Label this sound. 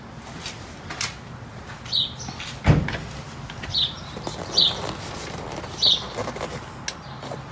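bird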